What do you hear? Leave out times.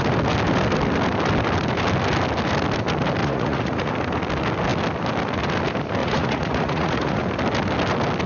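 Wind buffeting the microphone at an open carriage window of a moving passenger train, over the steady running noise of the train on the track.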